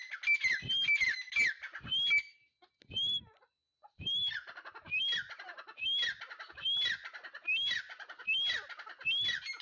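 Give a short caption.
A young grey francolin (Dakhni teetar) calling over and over in short, sharp, high calls.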